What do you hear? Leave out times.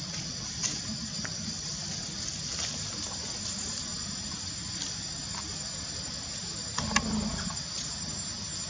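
A steady, high-pitched insect chorus buzzing without a break, with a constant ringing tone over a lower hiss.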